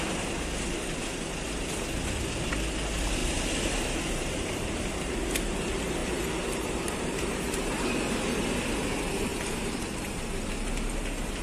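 Steady background noise with a low rumble and a few faint clicks.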